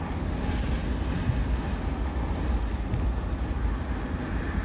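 Wind buffeting the phone's microphone in an open-top car on the move, over a steady low rumble of road and engine noise.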